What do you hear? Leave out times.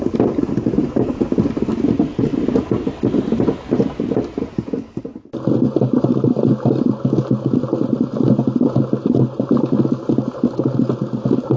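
Many prepared dc-motors swinging felt balls on wires against the insides of cardboard boxes: a dense, irregular rain of soft taps and clicks.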